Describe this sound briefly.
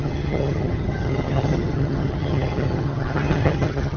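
Double-stacked CSX intermodal container train passing: a steady low rumble of wheels on the rails.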